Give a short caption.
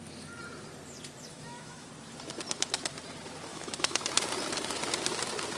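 Flock of feral pigeons feeding on snow.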